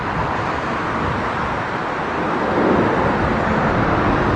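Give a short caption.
Airbus A330-300 twin jet engines at takeoff power during the takeoff roll and climb-out, a steady rushing jet noise. It grows louder.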